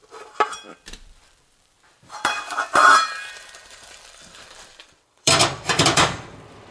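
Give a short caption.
A metal pan lid clanking and scraping against cookware and a stainless steel sink as it is handled.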